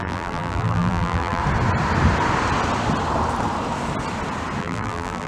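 Steady rush of road and wind noise from a moving car, with low wind buffeting on the microphone, swelling a little in the middle.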